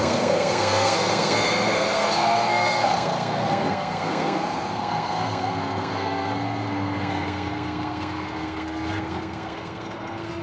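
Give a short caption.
Carbureted Fox-body Ford Mustang drag car with an automatic transmission idling at the starting line.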